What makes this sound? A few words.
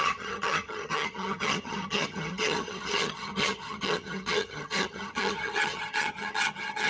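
file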